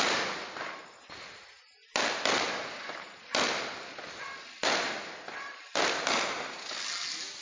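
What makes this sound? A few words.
firecracker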